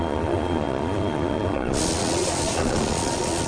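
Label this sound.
machine shop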